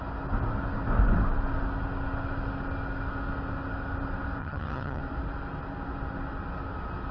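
Steady airport apron hum with a faint steady drone running through it, and a brief low rumble swelling about a second in.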